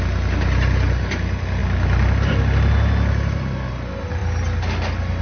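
Massey Ferguson 231 tractor's diesel engine running as the tractor works the yard, the engine note swelling from about two seconds in and easing off near four seconds.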